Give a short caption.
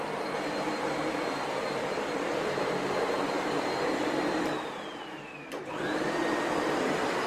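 Sebo Felix upright vacuum cleaner running steadily while its powerhead is pushed back and forth over a shag rug, a steady rushing hum with a high motor whine.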